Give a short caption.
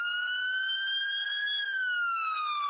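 Ambulance siren wailing.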